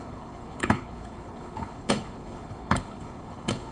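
Short sharp metal clicks, about five of them most of a second apart, as two short flathead screwdrivers press a snap ring down into its groove, working it around a bit at a time.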